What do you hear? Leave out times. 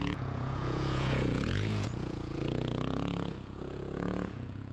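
Husqvarna 701 Enduro's single-cylinder engine running and revving as the bike is ridden off along a dirt track, the engine note shifting up and down, with abrupt changes in sound at several edit cuts.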